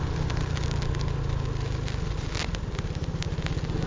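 SYM 150cc New Fighter scooter's single-cylinder engine running at low road speed: a steady low rumble with an even beat. A few light clicks are heard over it.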